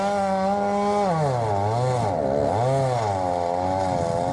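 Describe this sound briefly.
Two-stroke chainsaw cutting into a thick eucalyptus trunk.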